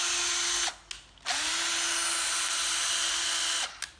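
Hitachi 12V cordless drill driver spinning with no load in short trigger pulls, a steady motor whine that winds down just under a second in. After a click it spins up again about one and a half seconds in and runs about two and a half seconds. Another click near the end, then it starts once more.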